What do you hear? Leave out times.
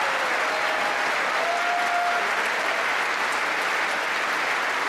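A large crowd applauding steadily in a standing ovation.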